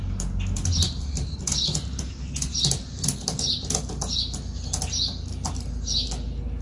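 A red tie-down strap being cinched around a kayak and its wheeled cart: a string of irregular clicks and rattles from the strap's buckle as it is worked tight.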